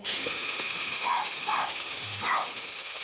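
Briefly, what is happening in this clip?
The Cyber Crawler toy robot's small electric motor and gear drive whirring as its gear-wheel legs turn.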